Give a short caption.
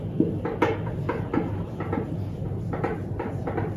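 Marker pen writing on a whiteboard: a string of irregular short taps and strokes as letters are formed, over a faint steady low hum.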